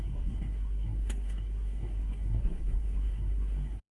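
Steady low road and engine rumble heard from inside a truck's cab, with a sharp click about a second in and a lighter one just after.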